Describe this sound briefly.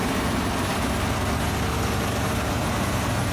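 Claas Lexion 660 combine harvester at work cutting barley.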